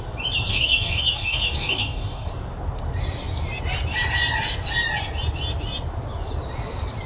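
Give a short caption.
Wild songbirds singing and calling.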